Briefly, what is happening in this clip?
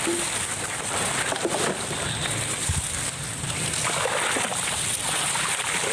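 A person wading through tall grass in shallow floodwater: continuous sloshing steps and grass brushing against the legs.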